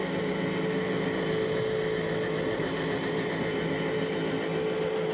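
RC burnout car's motor held flat out at a steady pitch, its tyres spinning in a burnout with a hiss over the whine.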